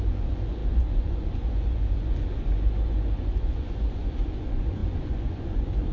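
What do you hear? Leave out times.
Steady low road rumble of a car driving on wet streets in the rain, heard from inside the cabin, with an even wash of rain and tyre spray and scattered sharp ticks.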